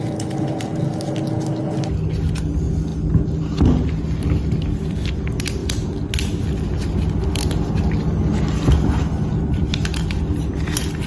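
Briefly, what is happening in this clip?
Small metal clicks, ticks and scrapes of screws, washers and a hand socket wrench being handled while screws are driven into a plastic LED fog light pod's mounting bracket, over a steady low hum.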